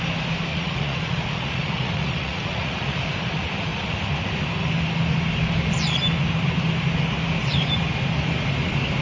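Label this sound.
jet airliner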